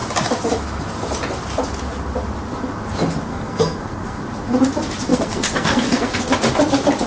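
Ferret dooking: quick, soft clucking chuckles of a ferret at excited play, coming thick and fast from about halfway through. Light clicks and taps of paws and a small toy on the wooden floor run underneath.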